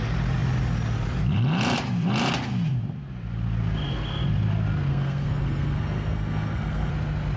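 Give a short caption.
Mercedes-Benz C63 AMG Black Series' 6.2-litre V8, tuned to a claimed 750 hp, running at low speed with its exhaust note rising and falling.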